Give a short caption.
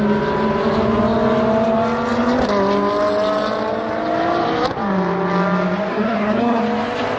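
Supercar engines, Lamborghinis among them, running hard as the cars speed past on a race track. Their pitch climbs again and again as they accelerate.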